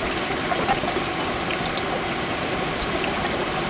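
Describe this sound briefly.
Tempura frying in a pot of deep oil: a steady, dense sizzle and crackle of batter in the hot oil, with a few sharp pops.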